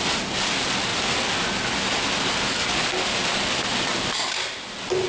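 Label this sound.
sewing machine jig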